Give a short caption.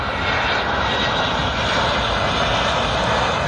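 Airbus A320 jet engines running as the airliner flares just above the runway to land.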